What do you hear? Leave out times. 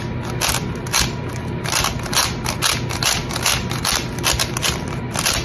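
Layers of a new, unlubricated MoYu WeiLong WRM V9 magnetic 3x3 speed cube being flicked and turned.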